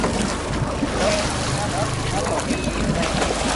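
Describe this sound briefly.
Indistinct voices over a steady low rumble from the boat, with wind on the microphone.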